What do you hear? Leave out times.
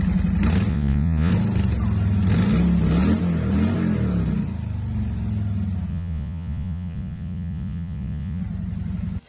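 Stock exhaust of a 2018 Harley-Davidson Freewheeler trike.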